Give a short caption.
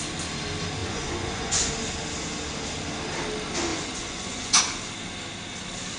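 OTIS Gen2 traction lift car travelling between floors, heard from inside the car: a steady low rumble with a faint hum and a few light clicks.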